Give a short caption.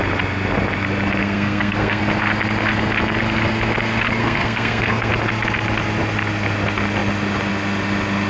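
Honda CBF600S motorcycle's inline-four engine running at a cruise, its pitch rising and falling a little with the throttle, under wind buffeting on the microphone.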